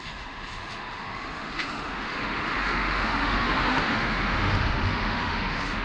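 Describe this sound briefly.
A car passing by.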